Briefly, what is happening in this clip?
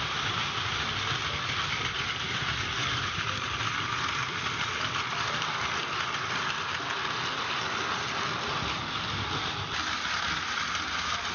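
Plarail battery-powered toy trains running on plastic track: a steady whirring of their small gear motors with a light rattle of wheels and wagons.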